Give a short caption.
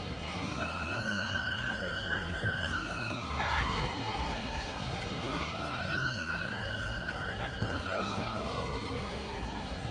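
Emergency vehicle siren on a slow wail, rising, holding.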